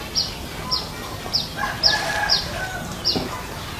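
Bird calls: short high chirps that fall in pitch, repeating about twice a second, with a longer drawn-out call about halfway through.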